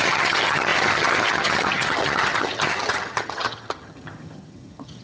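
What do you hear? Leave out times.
Audience applauding.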